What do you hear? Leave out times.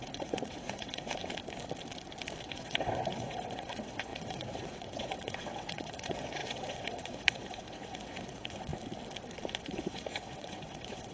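Underwater reef ambience recorded through a camera's underwater housing: a steady muffled water hiss with frequent sharp clicks and crackles scattered throughout.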